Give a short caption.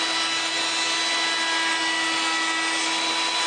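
Router mounted upside down under a router table, running at a steady high-pitched whine while a wooden strip is fed past its two-knife cutter, the wood being cut with a rasping noise.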